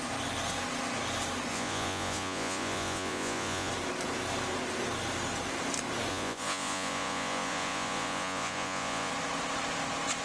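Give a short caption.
Flash-butt rail welding truck's engine and machinery running steadily.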